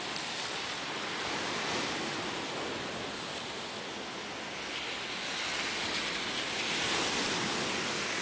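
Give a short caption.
Choppy sea waves breaking and washing against the shore.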